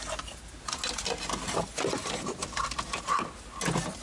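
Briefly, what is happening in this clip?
Bundled wiring harness and plastic connectors rustling, scraping and clicking against the dash as a car stereo head unit is pushed into its dash opening.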